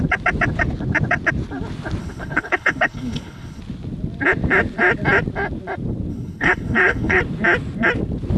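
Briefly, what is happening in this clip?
Duck quacking in rapid runs of evenly spaced quacks, repeated again and again with short gaps.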